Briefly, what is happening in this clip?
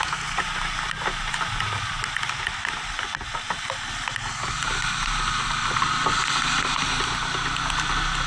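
Rain pattering and tapping on the microphone over the low running of a motorcycle engine and the swish of wet road, with many small sharp drop hits throughout.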